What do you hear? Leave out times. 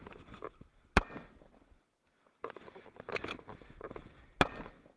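Three gunshots.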